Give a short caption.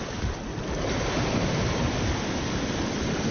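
Surf surging and washing over rock jetty boulders in a steady, loud rush, with wind buffeting the microphone.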